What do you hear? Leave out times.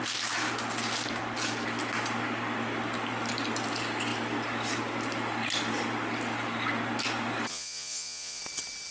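Close-miked eating with the hands: fingers picking through fries and rice in a foil-lined tray, and chewing, heard as scattered small squishy clicks and smacks.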